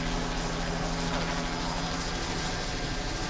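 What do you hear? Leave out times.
Helicopter flying overhead.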